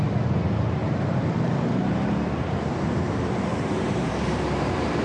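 Steady noise of heavy city street traffic, with buses and cars passing close by.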